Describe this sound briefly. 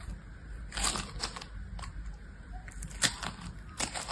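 Foam-bead slime (floam) crunching and crackling as it is peeled up and squeezed in the hand.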